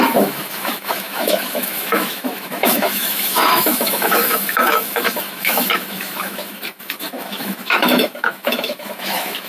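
Slotted wooden spatula stirring a thin coconut curry in an earthenware clay pot, with irregular knocks and scrapes of wood against the pot and the slosh of the liquid. The strongest knocks come just after the start and about seven and a half seconds in.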